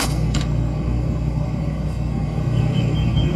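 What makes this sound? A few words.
compound bow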